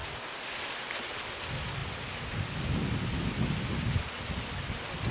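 Steady rain falling, with an irregular low rumble of wind on the microphone that grows louder from about a second in.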